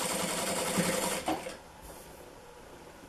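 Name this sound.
sewing machine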